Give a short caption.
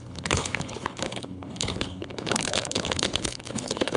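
Shiny plastic wrapper of a collector keyring packet crinkling and tearing as it is opened by hand, in dense crackling handfuls.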